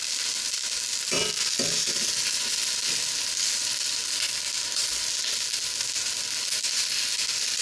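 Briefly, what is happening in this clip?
A piece of meat frying in a pan under a mesh splatter screen: a steady sizzle with scattered pops and crackles, and a few soft low knocks.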